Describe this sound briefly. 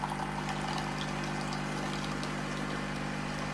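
Miele CM 7750 bean-to-cup coffee machine's pump running with a steady, faint hum as it dispenses an Americano into a glass.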